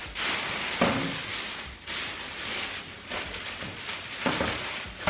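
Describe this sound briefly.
Thin plastic shopping bags rustling and crinkling as hands rummage through them, with a few sharper crackles along the way.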